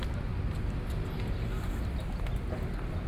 碧湖公園, Taipei City - walking in the Park
walking in the Park, Aircraft flying through, Many people are walking and jogging